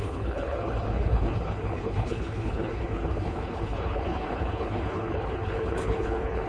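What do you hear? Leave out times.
Class 334 electric multiple unit's traction motors whining in several slowly rising tones as the train gathers speed, over a steady rumble of wheels on the rails, heard at the gangway between carriages.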